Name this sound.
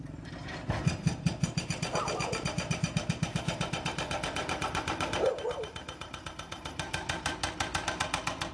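hydraulic drill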